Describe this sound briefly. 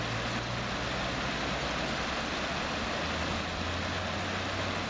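River water rushing steadily over shallow rapids.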